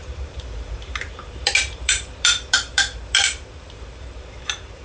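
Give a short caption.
A metal spoon clinks and scrapes against a glass measuring jug in quick runs of taps as the last of the potassium hydroxide–glycerin solution is scraped out into the oils.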